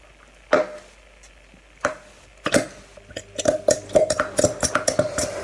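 Aerosol foam can spraying into a glass measuring jug. After two single sharp clicks, from about two and a half seconds in it sputters in quick irregular spurts over a steady hiss.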